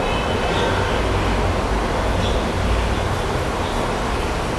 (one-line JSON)
{"title": "仁德二路, Bade Dist., Taoyuan City - test fire alarm system", "date": "2017-09-01 12:31:00", "description": "Check and test fire alarm system, Zoom H2n", "latitude": "24.94", "longitude": "121.29", "altitude": "140", "timezone": "Asia/Taipei"}